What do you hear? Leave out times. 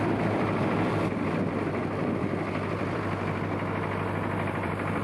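Vintage tractor engine running steadily while driving, heard from the seat.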